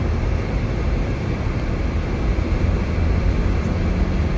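Steady low rumble of a car's engine and tyres on a snow-packed road, heard from inside the moving car's cabin.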